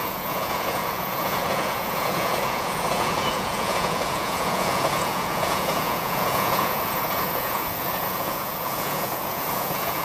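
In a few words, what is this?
freight train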